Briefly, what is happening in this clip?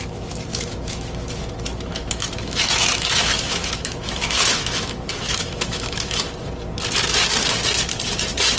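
Plastic record sleeve crinkling and rustling as a vinyl LP is slid into it and the sleeved record is pushed into its cardboard album jacket, in irregular stretches of rustle.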